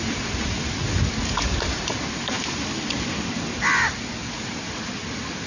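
A domestic duck's bill working wet mud, giving a cluster of sharp clicks, then one short bird call about three and a half seconds in.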